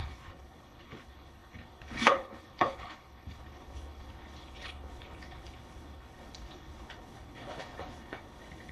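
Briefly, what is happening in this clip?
Chef's knife cutting through an apple on a wooden cutting board, the blade knocking on the board several times.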